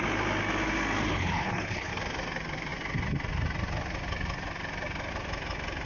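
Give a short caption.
Forklift engine running and revving up and down as it carries IBC totes.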